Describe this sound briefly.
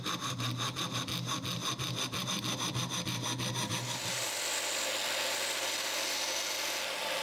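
A coping saw cutting a wooden block with quick, rhythmic back-and-forth strokes.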